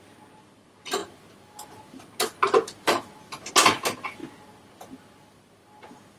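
A quick run of sharp clicks and clacks from a person's hands working the buttons and parts of an audio playback machine that has glitched and won't start. The clicks are bunched in the middle, with a couple of fainter ones near the end.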